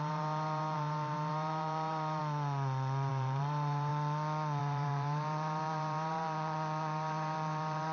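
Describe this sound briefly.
52cc two-stroke chainsaw running flat out through a log, its pitch dipping briefly a few times under load.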